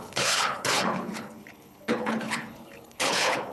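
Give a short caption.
Metal griddle scraper pushed across the steel cooktop of a hot Blackstone propane griddle in about eight rasping strokes, one after another. The plate has been wetted with water so the scraper lifts the cooked-on residue off the hot steel.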